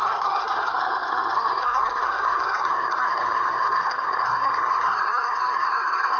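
HO-scale model coal train, a diesel locomotive hauling hopper wagons, rolling slowly along the track: a steady, even running noise of metal wheels on the rails.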